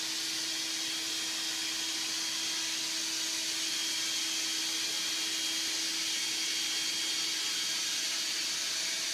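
Stick vacuum cleaner running steadily, a constant rushing hiss with a thin motor whine. Its low hum fades about seven and a half seconds in as a higher tone comes up.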